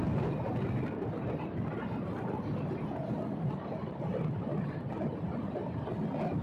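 Passenger train with LHB coaches running at speed through a tunnel, heard from an open coach door: a loud, steady rush of wheel-on-rail noise and wind, boxed in by the close tunnel walls.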